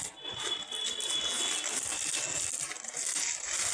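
Clear plastic shrink wrap crinkling and tearing as it is pulled off a phone box. It is an irregular run of crackles, loudest from about two to three and a half seconds in.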